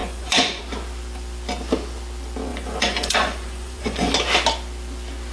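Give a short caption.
Steel tire spoons clinking and scraping against a motorcycle wheel rim as a new tire's bead is levered on.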